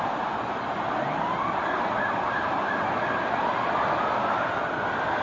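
Police car sirens wailing in slow rising-and-falling sweeps, fairly faint, over a steady hiss of traffic and wind.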